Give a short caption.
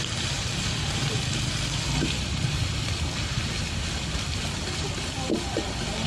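Sliced lemongrass and kaffir lime leaves sizzling steadily in hot oil in a metal wok while being stirred.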